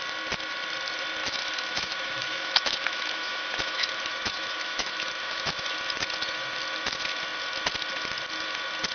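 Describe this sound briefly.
Pani puri eating: crisp puri shells cracking and crunching with wet chewing and slurping, many quick sharp crackles one after another.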